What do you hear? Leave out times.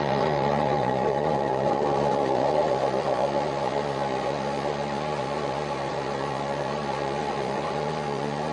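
A light airplane's engine and propeller drone steadily, heard inside the cockpit.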